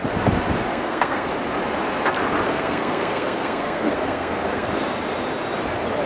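Steady rushing of the flooded Krishna River's fast current below the Srisailam dam, starting under half a second in, with a little wind on the microphone.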